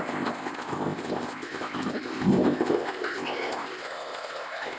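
Shallow rocky river rushing and splashing over stones in a steady wash of water noise, swelling briefly about halfway through.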